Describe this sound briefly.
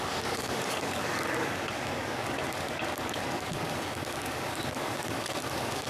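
Potassium permanganate and antifreeze (ethylene glycol) reacting: a steady faint hiss with scattered small crackles and ticks as the mixture heats toward ignition.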